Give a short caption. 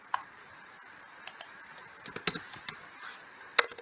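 Computer keyboard being typed on in several short, irregular bursts of key clicks, with a few single clicks in between.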